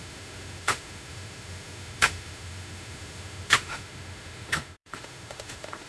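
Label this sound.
rain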